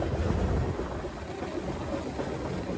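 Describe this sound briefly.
Freight train rolling steadily, heard from aboard one of its cars: continuous rumble of steel wheels on rail with clickety-clack from rail joints and a few sharp clicks.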